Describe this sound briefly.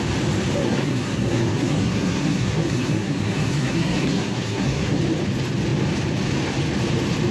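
Train running over rails, heard from inside a coach at the window: a steady, loud rumble of wheels on track.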